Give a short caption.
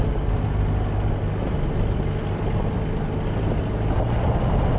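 Jeep engine running steadily while driving off-road, with continuous road and cabin noise.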